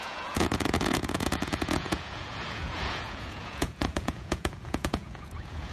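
Aerial fireworks bursting: a dense run of sharp cracks starting just under half a second in, then more widely spaced single cracks around three and a half to four and a half seconds in.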